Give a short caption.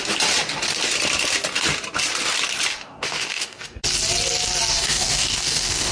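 Aluminium foil being crinkled and folded by hand into a packet, in irregular crackling bursts with brief pauses.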